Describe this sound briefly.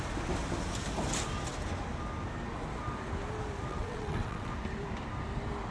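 Busy city street traffic: a steady rumble of passing vehicles.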